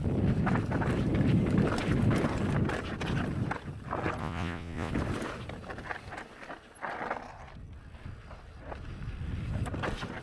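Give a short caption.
Mountain bike descending a dry dirt and rock trail at speed: tyres running over dirt and stone, with a steady run of knocks and clatter from the bike over bumps and rocks, swelling and easing with the terrain.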